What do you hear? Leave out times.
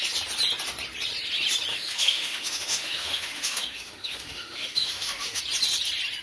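A flock of budgerigars chattering with many short, quick chirps, their wings flapping as they flutter around inside a wire cage, with scattered clicks and knocks throughout.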